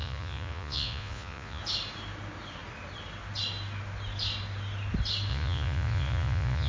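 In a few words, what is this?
bird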